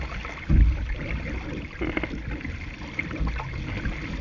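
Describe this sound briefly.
Wind buffeting the microphone in irregular gusts over steady water rushing and splashing along a sailing dinghy's hull as it moves fast through chop.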